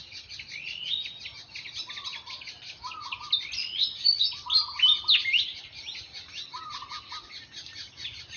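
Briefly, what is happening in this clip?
Several birds chirping and singing together, with many quick high chirps and falling whistles.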